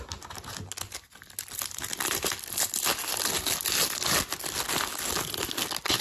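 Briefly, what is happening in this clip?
A foil-wrapped baseball-card pack being handled, crinkled and torn open by hand: a continuous run of crinkling and rustling wrapper noise.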